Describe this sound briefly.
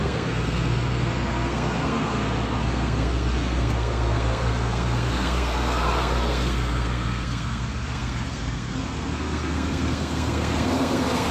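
A motor vehicle engine running steadily with general road noise.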